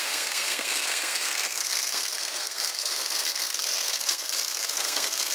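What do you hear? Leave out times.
Heavy downpour of rain.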